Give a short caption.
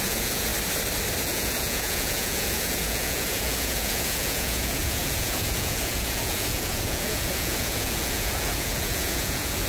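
Fountain water splashing steadily: several small jets falling onto rocks and into a shallow stone channel, a continuous even rush.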